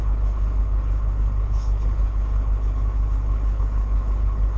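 Coach bus's diesel engine idling, heard from inside the driver's cab as a steady low rumble.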